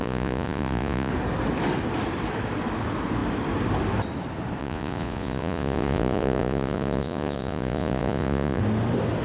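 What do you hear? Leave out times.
City street traffic dominated by motor scooters, with engines rising in pitch as they pull away, amid passing cars and buses.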